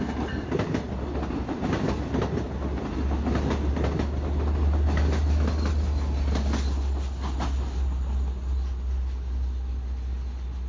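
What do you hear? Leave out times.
Long Island Rail Road diesel train approaching and passing through a station at speed.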